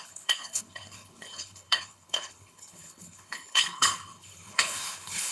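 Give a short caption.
A steel spoon clinks again and again against a ceramic plate and the rim of a steel karahi as salt is spooned in: sharp, ringing taps.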